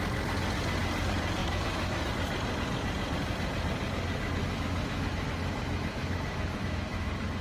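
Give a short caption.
Massey Ferguson 1215 tractor's turbocharged diesel engine idling steadily, with a thin steady high whine over the engine note.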